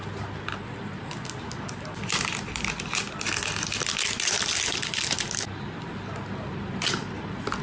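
Packaging being handled and opened, with a few seconds of crinkling and rustling in the middle and a couple of light clicks near the end.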